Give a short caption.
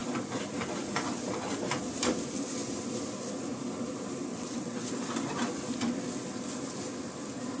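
Commercial gas burner on a high flame hissing steadily under a pan of bubbling gravy.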